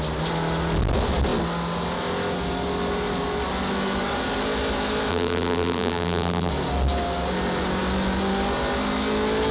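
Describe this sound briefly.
Interior sound of an MG MGF race car at racing speed: the engine's pitch repeatedly climbs as it accelerates and falls as it slows, over heavy wind and road noise.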